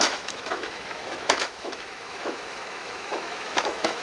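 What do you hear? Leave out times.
Irregular sharp knocks and cracks of wood as hand tools pry and strike boards and siding off the walls of an old log house being dismantled.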